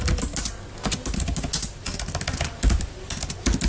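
Typing on a computer keyboard: quick, irregular runs of key clicks.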